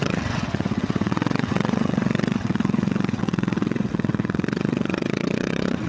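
Royal Enfield trials motorcycle engine running at low revs under light throttle, a steady rapid beat of firing pulses, as the bike is ridden through a trials section. The engine note drops away about six seconds in.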